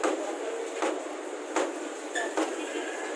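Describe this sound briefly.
Large kitchen knife chopping cabbage on a plastic cutting board.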